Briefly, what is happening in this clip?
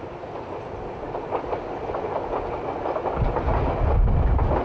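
A train passing.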